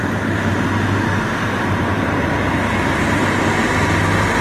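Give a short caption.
Bell 206 JetRanger helicopter flying past: the steady whine of its Allison 250 turboshaft over a low rotor rumble, the whine wavering slightly in pitch as it moves.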